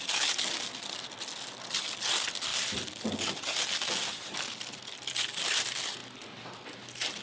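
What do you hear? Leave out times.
Packaging crinkling and rustling as it is handled, in irregular bursts.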